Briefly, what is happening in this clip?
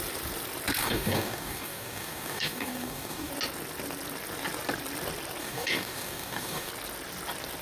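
Steady sizzle of fish steaks simmering in tomato sauce in a pan while a spoon stirs and bastes them. Scattered sharp clicks come from the spoon knocking the pan.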